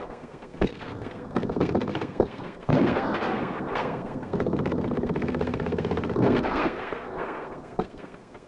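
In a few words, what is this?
gunfire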